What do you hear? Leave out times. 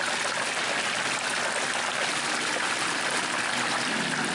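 Hot oil sizzling steadily as food deep-fries. The hiss shifts abruptly in level and tone a few times.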